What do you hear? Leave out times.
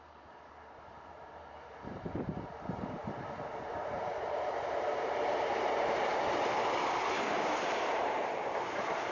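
Class 43 HST diesel power car and Mark 3 coaches passing along the platform.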